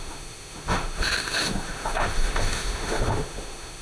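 Lid of a WeCreat Vista laser engraver being lowered and shut: a string of clicks and knocks, the loudest about a second in.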